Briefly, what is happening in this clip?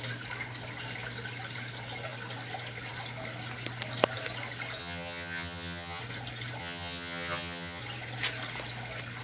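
Steady low hum under an even hiss, with a few faint clicks: background room tone.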